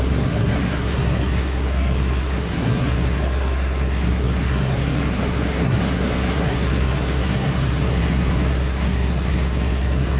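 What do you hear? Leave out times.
Harbour ferry's diesel engines droning steadily at a low pitch, with the wash of its wake churning behind the stern.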